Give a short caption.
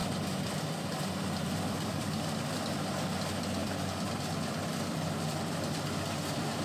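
Kubota DC-70 rice combine harvester's diesel engine and threshing machinery running steadily under load as it cuts through standing rice.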